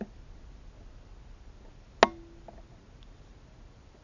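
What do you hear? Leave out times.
Handling noise from fitting a clear plastic cover on an ABS ring over a small oscilloscope's tube and working a hand near it.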